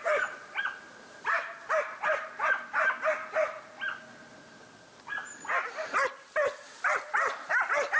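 West Siberian Laika puppy baying a wild boar: bursts of repeated pitched barks, a short lull about halfway through, then faster, almost unbroken barking toward the end.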